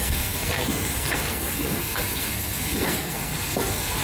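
Lit fuse of a 1.3G rocket firework burning with a faint fizzing hiss and a soft crackle about once a second.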